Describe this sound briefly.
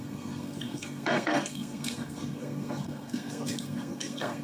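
Cutlery clinking and scraping on a plate while eating.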